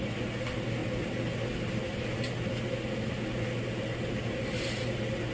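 Steady low background hum, with a few faint clicks and a light rustle near the end.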